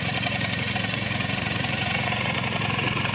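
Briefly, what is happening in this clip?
Engine of a Ruris walk-behind motor mower running steadily under load as it cuts through tall meadow grass.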